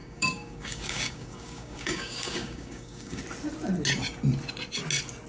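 Metal chopsticks clicking and scraping against a plate as a pancake is pulled apart, about half a dozen sharp clicks, the loudest about two seconds in.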